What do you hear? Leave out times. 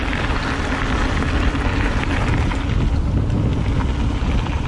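Mountain bike riding on a dirt and gravel trail: a steady low rumble of tyres rolling over the ground, mixed with wind rushing over the camera microphone.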